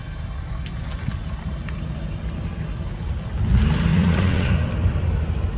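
Ford 6.7-litre V8 diesel engine running with a steady low rumble. About three and a half seconds in it gets louder, with a brief rise and fall in pitch.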